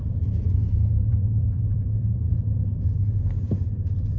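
Steady low rumble of a car's engine and tyres heard from inside the cabin, with one faint click about three and a half seconds in.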